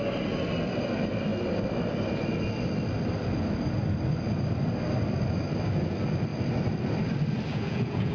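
London Underground train heard from inside the carriage as it pulls out of a station: a steady, loud rumble and rattle of wheels on rail and running gear, with no breaks.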